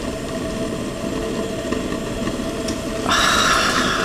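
Low steady background hum with a faint constant tone. About three seconds in comes a soft, one-second rustling hiss of floury hands being rubbed together to brush off the flour.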